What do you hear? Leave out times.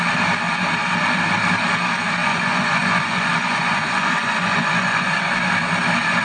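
P-SB7 spirit box sweeping radio stations in reverse, putting out a steady hiss of radio static with no clear voices.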